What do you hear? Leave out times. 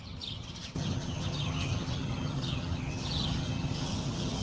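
Several small birds chirping and twittering outdoors, repeated short calls throughout.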